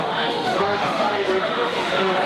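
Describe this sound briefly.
Crowd chatter: many people talking at once in a room, a steady din of overlapping conversations with no single voice standing out.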